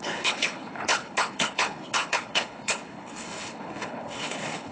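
A breeze block being tapped down into its mortar bed: about ten sharp knocks in quick succession over three seconds, then two short scrapes and a final knock.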